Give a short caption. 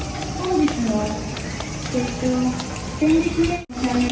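Short, scattered voice sounds over a steady background hiss of outdoor ambience.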